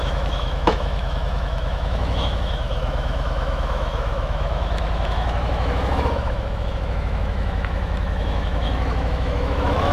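A vehicle engine running steadily at idle, a low even rumble, with one sharp click about half a second in.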